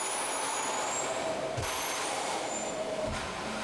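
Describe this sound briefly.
Amusement-park ride machinery running.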